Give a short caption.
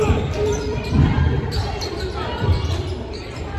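Basketball bouncing on a hardwood gym floor: irregular dull thuds, some in quick runs, over the voices and shouts of spectators.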